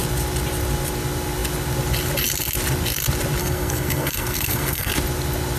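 Hamster chewing a lettuce leaf: faint, crisp crunching in short bursts, mostly about two and a half seconds in and again around four to five seconds, over a low steady background hum.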